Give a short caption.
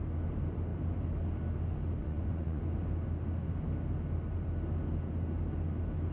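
Steady cabin noise of a Boeing 737-800 in flight, heard inside the cabin: the low drone of its CFM56-7B turbofan engines mixed with the rush of air past the fuselage, unchanging throughout, with a faint thin whine above it.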